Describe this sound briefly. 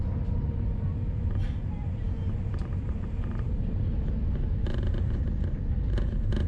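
Cabin noise of an Airbus A350-900 taxiing: a steady low rumble from the Rolls-Royce Trent XWB engines at taxi power and the wheels rolling over the pavement.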